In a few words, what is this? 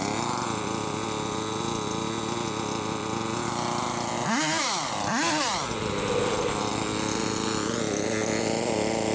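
chainsaw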